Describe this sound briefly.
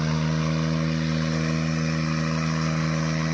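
Tractor diesel engine revved up to full throttle and held there, straining under load in a tug-of-war pull.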